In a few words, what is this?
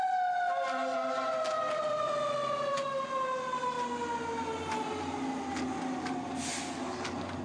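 fire engine siren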